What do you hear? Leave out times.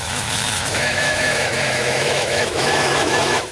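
Stihl FS 220 two-stroke brushcutter running hard, with a thin high whine over the engine note.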